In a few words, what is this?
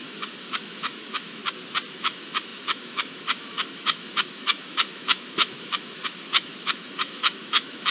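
ticking, bird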